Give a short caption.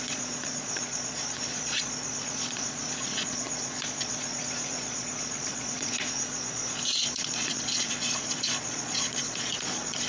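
Light clicks and taps of a fork and plastic utensil against a plastic container while food is portioned, scattered irregularly with a few louder ones. Behind them run a steady high-pitched whine and a low electrical hum.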